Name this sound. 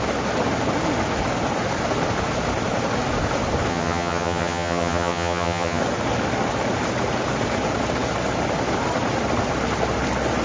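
rushing noise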